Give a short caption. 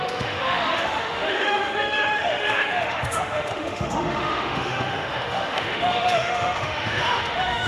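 A futsal ball being kicked and bouncing on a hardwood gym floor, amid indistinct voices of players and spectators, all echoing through a large hall.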